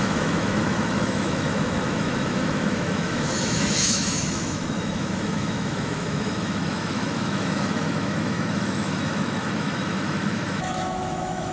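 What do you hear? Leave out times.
Heavy diesel farm machinery running steadily at work on a maize silage harvest.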